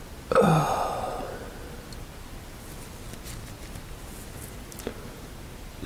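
A person's short sigh with a falling, voiced note about half a second in, a sign of frustration while the detent ball of the ratchet keeps refusing to sit on its spring. Faint light clicks follow as small steel parts of the ratchet are handled.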